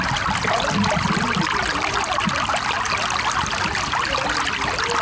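Muddy floodwater flowing fast over stones in a shallow, swollen channel: a steady splashing rush of water.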